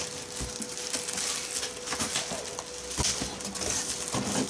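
Plastic bag wrapping crinkling and cardboard rubbing as a bagged band saw is lifted out of its shipping box, with one sharp knock about three seconds in.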